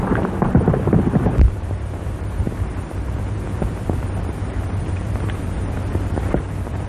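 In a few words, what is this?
film soundtrack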